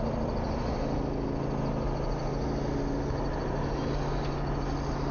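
A loud, steady motor drone with a rushing noise over it.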